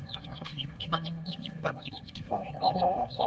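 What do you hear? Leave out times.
Chickens clucking.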